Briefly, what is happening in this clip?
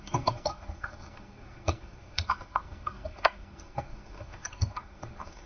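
Typing on a computer keyboard: irregular keystrokes in quick runs with short pauses between them.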